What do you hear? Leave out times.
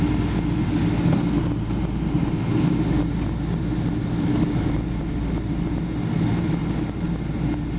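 Boeing 777 jet engines running at taxi power as the airliner lines up on the runway, heard from inside the passenger cabin as a steady low drone.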